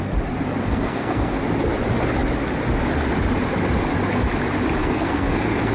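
Shallow mountain stream rushing over rocks in small rapids, a steady wash of water.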